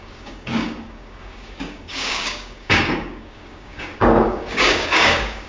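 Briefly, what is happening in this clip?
Trowel scraping and spreading tile adhesive across a wall board in repeated short, irregular strokes.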